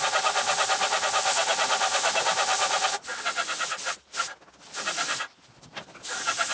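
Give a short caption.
Graco airless paint sprayer running while spraying, its pump pulsing fast and regularly under a steady pitched whine. The sound cuts out abruptly several times.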